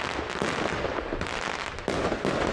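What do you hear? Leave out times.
Fireworks battery firing.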